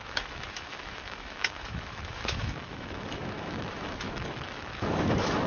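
Gusty wind and rain, with the wind buffeting the microphone and the half-pitched tent's fly flapping. Sharp ticks are scattered throughout, and a stronger gust comes about five seconds in.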